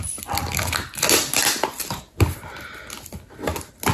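Fingers picking at and tearing a small cardboard cube box to get it open: irregular crinkling, scratching and short tearing sounds, the loudest a little over a second in.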